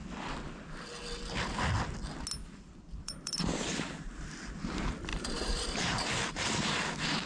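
Spinning reel on a short ice-fishing rod being handled and wound: small mechanical clicks and scraping, mixed with rustling of gloves and jacket.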